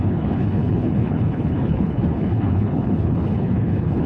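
Steady low rumble of a Boeing 737 in cruise heard from inside the passenger cabin: engine and airflow noise, even and unchanging.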